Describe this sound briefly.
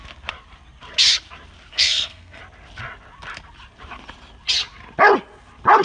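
A dog barking at a mongoose.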